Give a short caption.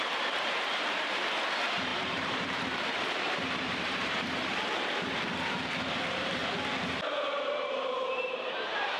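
Large football crowd chanting and singing, a steady dense wash of many voices.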